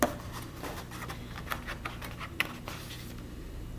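Paper handling on the pages of a coloring book: a few soft, scattered taps and rustles, with a page being turned near the end.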